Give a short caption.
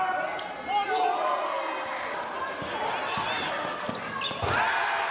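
Live basketball game sound in a gymnasium: a basketball bouncing on the hardwood court among scattered short impacts, over continuous crowd voices and shouting from the stands.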